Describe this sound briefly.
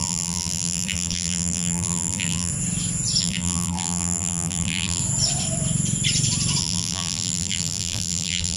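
Wild birds chirping in many short, quick falling calls over a steady high-pitched insect drone.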